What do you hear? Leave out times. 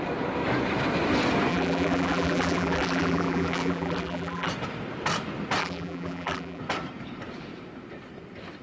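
Diesel shunter hauling brake vans approaches and passes.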